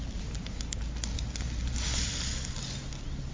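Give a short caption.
Pile of dry leaves burning, crackling with scattered sharp pops.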